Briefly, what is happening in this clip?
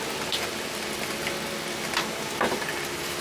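Engine oil draining from the sump of a Lexus CT200h through the open drain-plug hole in a thin stream into a catch pan: a faint steady trickle with a few sharp ticks.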